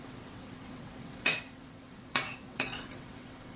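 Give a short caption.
Metal spoon and fork clinking against a ceramic dinner plate while eating. More than a dozen short, sharp clinks come at uneven intervals.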